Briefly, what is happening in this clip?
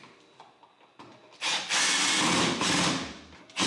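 Cordless drill/driver running screws in to fasten an electrical receptacle to its wall box.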